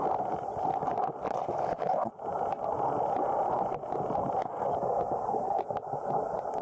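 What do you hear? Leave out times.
Muffled underwater noise picked up through an underwater camera: a steady water hiss with many small clicks and crackles scattered through it.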